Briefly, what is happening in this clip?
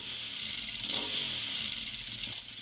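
Ducati Monster 821's L-twin engine through a MIVV Speed Edge slip-on exhaust, its revs rising and falling over and over.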